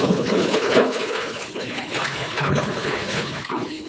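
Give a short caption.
Tracked excavator working under load while its bucket tips broken rock into a steel truck bed, the stone rushing and clattering down.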